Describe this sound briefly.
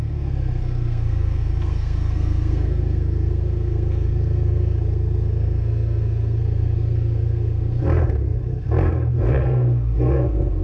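2017 Honda Civic Type R's turbocharged 2.0-litre four-cylinder exhaust through an aFe Takeda cat-back with triple tips, idling and being revved.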